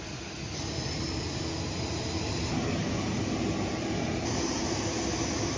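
Steady jet aircraft engine noise: a continuous rumble with a faint high whine that shifts a couple of times.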